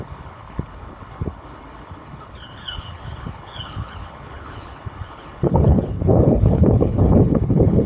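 Birds calling: a few faint calls at first, then loud, repeated calls from about five and a half seconds in.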